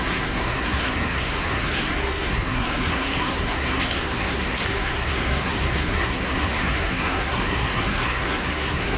Sound effects > Natural elements and explosions
Outside Rain 2
Falling rain and gutter dripping sounds from inside house.
Gutterdrips, Interior, Rain